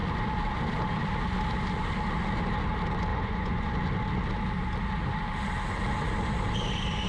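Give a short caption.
Steady road and traffic noise heard from a moving bicycle.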